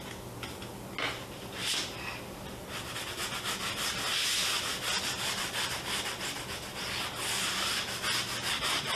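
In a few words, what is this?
applicator pad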